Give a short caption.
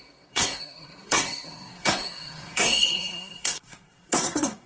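Hammer blows on a steel rod driven into a crankshaft's pilot-bearing bore packed with green leaves, each blow ringing metallically.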